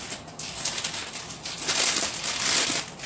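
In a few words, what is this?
plastic packaging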